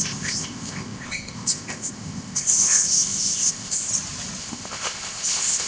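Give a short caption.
Irregular short bursts of rustling and scratching with faint high squeaks from macaques moving about, over a steady low hum.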